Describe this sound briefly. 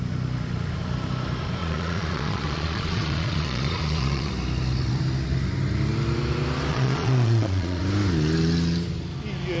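Engine of a lifted off-road 4x4 running under throttle as it drives along a dirt track.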